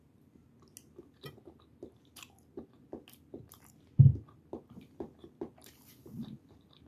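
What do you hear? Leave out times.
Close-up chewing and mouth sounds of a person eating: soft, irregular clicks and smacks.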